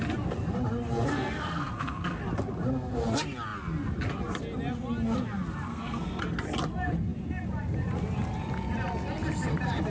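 Stand-up jet ski engine revving up and down over and over, in rising and falling surges, as the rider throws flips and spins on the water. Voices are heard in the background.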